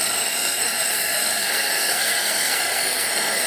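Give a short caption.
Turbine-powered RC model helicopter running and flying, its small gas-turbine engine giving a steady high whine.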